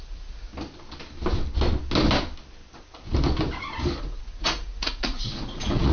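Thumps, scrapes and rattling on a bathroom door, coming in irregular clusters, as a pit bull paws at it from the other side trying to get it open.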